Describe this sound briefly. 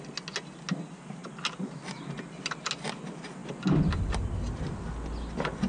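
Hand tools and metal fasteners clinking and knocking against the car's underbody: scattered metallic clicks and clanks.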